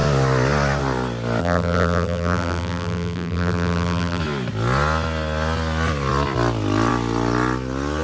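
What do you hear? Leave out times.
Trail motorcycle engine being ridden, its pitch rising and falling over and over as the throttle is opened and closed.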